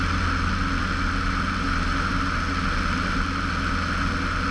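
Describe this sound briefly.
Cessna 150's four-cylinder Continental O-200 engine and propeller running steadily in flight, heard from outside the fuselage.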